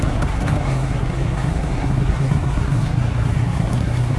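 Honda Pioneer 520 side-by-side's engine running at a steady, unchanging speed.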